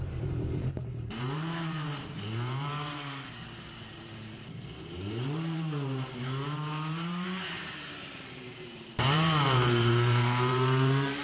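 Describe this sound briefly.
Snowmobile engine in a small go kart, revving up and dropping back again and again as the kart is driven, its pitch rising and falling with the throttle.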